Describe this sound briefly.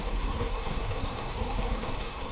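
Homemade tuna-can alcohol stove burning steadily, a soft even hiss from its ring of flame jets, with a faint steady hum underneath.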